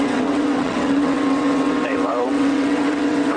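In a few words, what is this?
race car engine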